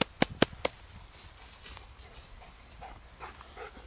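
A quick run of four sharp clicks in the first second, then a dog panting in a quick, even rhythm as it comes up close near the end.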